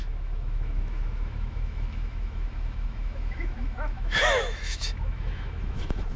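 Pickup truck running and rolling slowly, heard as a steady low rumble. About four seconds in, a person gives a short cry whose pitch falls.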